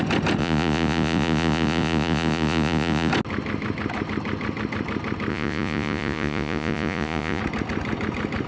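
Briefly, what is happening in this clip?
Single-cylinder diesel engine of a two-wheel walking tractor running under load, a fast, even chugging beat of firing strokes.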